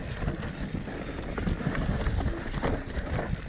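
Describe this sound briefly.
Mountain bike riding fast down dirt singletrack: wind buffeting the microphone over the tyres rolling on dirt, with frequent rattles and knocks from the bike over rough ground.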